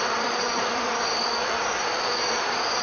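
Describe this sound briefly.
Honeybees buzzing faintly around an open hive, over a steady high-pitched insect chorus.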